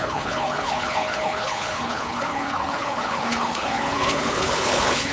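Emergency vehicle siren switching from a slow wail into a rapid yelp, about four up-and-down sweeps a second, then back to a rising wail about three and a half seconds in. Street traffic noise swells near the end.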